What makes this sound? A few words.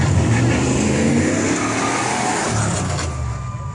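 car engine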